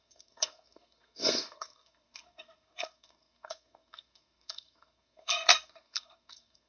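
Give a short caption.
A person chewing a mouthful of rice close to the microphone, with small clicks as metal chopsticks pick food from a plastic container. Three brief louder mouth noises stand out.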